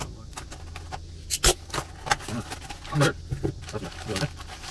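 A plastic mailing package being cut and torn open by hand, with crackling, rustling and irregular sharp clicks, and one loud snap about one and a half seconds in.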